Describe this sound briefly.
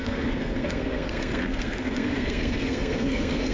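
Mountain bike rolling down a dirt and gravel trail: knobby tyres crunching and rumbling over the loose surface, with wind rushing over the handlebar-mounted camera's microphone and a steady hum.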